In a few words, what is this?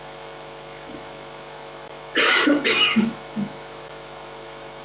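cough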